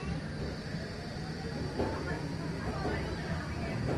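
A Pantheon train, an Intamin steel launch-coaster train, rolling past slowly through the station on its polyurethane wheels, a steady low rumble with faint voices behind it.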